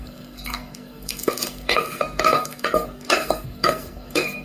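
Spoon clinking and scraping against a metal pot as soup is stirred, a run of about a dozen sharp, ringing knocks starting about one and a half seconds in. The soup has just had its egg-and-yogurt tempering added and is being stirred so it won't curdle.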